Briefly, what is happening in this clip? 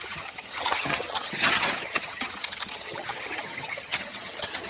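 Boots wading through shallow swamp water: irregular splashes and sloshes, with a few sharp clicks.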